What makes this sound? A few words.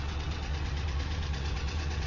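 van engine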